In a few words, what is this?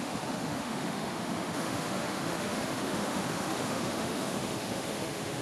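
stream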